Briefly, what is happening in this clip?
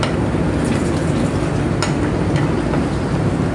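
Cat eating dry kibble from a stainless steel bowl.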